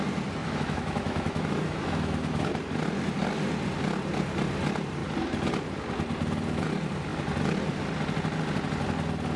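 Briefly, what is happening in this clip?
Honda CRF250R four-stroke single-cylinder dirt bike being started: a few short sputters and pops.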